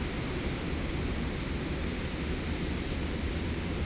Wai'ao, Toucheng Township - Sound of the waves
Sound of the waves, Binaural recordings, Zoom H4n+ Soundman OKM II
Yilan County, Taiwan, 8 November